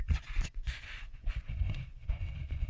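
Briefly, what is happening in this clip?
Handling noise on a camera carried on a hand-held pole.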